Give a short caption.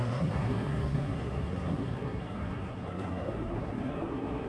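Road traffic: a vehicle passes close by.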